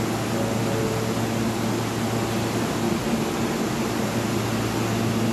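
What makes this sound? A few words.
subway train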